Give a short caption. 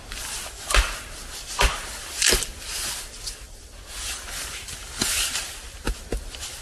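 Chopping with a blade.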